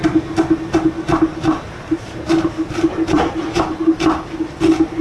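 Chef's knife chopping fresh coriander leaves on a wooden chopping board: a run of quick knocks, about three a second, with a short pause about two seconds in, over a steady low hum.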